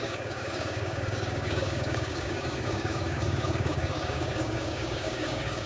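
A vehicle engine running steadily: a low rumble with a fast, even pulse.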